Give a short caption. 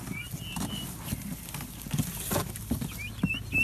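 Young white turkeys peeping: short high chirps in three small groups. Under them, light scattered ticks and rustling.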